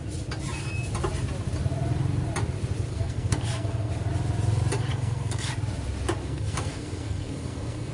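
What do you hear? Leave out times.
Kitchen clatter at a doner kebab stand: scattered clinks and knocks of metal utensils and trays, with some sizzling, over a steady low hum.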